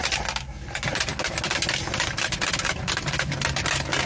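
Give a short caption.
Plastic protein shaker bottle shaken hard to mix clear whey powder into water.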